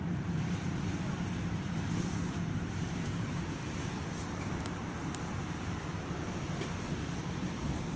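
A steady low hum and rumble inside a Tatra T3 tram car, with a few faint ticks.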